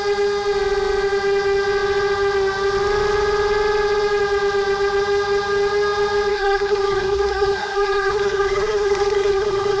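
Mini quadcopter's Sunnysky brushless motors and propellers whining steadily as it flies, the pitch wavering a little with throttle, picked up close by its onboard camera.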